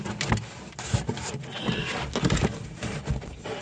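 Cardboard box being opened by hand, heard from inside the box: a run of irregular tearing, scraping and rustling as the flaps are pulled apart.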